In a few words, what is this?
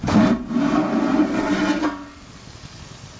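wood fire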